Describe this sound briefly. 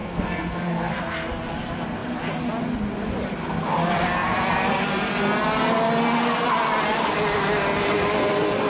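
Several Junior TKM two-stroke racing kart engines running on the circuit, their pitch rising and falling as the karts brake and accelerate through the corners.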